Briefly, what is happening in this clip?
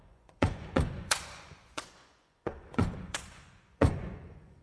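Flamenco zapateado: a dancer's shoes stamping and heel-striking on a wooden tabletop, a series of sharp, irregularly spaced strikes, each ringing briefly in the hall.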